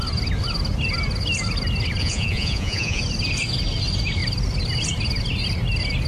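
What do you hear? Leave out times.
Crickets singing a steady, unbroken high trill, with many short bird chirps and twitters over it and a low steady background rumble.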